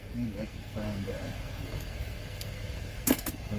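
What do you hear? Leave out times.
Scattered clicks, knocks and light metallic jangling from plastic jugs and a pointed tool being handled on a bench while the seal of a new bottle is stabbed open.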